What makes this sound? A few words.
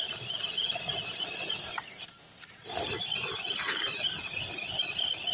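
RC car motor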